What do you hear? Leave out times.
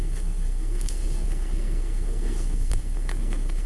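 Watercolour brush dabbing and tapping on cold-press paper: a few faint, scattered clicks over a steady low hum.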